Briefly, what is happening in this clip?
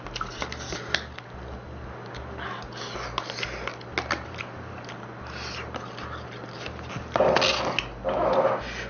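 Close-up eating sounds: a mouthful of instant noodles with crunchy chip pieces being chewed, bitten and slurped. Short clicks and bursts run throughout.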